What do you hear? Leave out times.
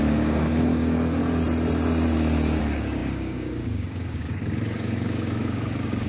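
Small ATV (quad bike) engines running while riding along at low speed.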